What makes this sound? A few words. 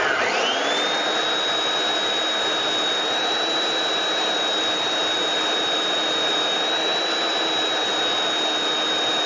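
belt sander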